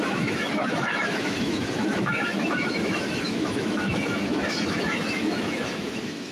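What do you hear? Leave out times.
Passenger train rushing past close by.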